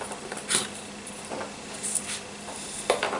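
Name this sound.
plastic cups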